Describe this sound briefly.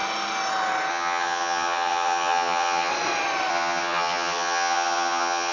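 Electric sander running steadily against a black walnut mantel board, a continuous motor whine that wavers in pitch several times in the later part.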